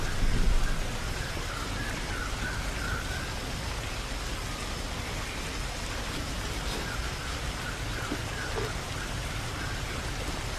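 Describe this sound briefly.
Steady outdoor hiss with scattered faint chirps and a thin high tone.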